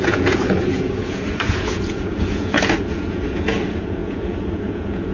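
Handling noises from taking a model train locomotive in its plastic tray out of a cardboard box: a few light knocks and rustles, the loudest a little past two and a half seconds in, over a steady low hum.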